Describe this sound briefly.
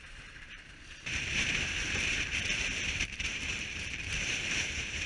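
Gale-force wind buffeting the microphone on the deck of a heeled sailboat, with sea water rushing and breaking along the hull.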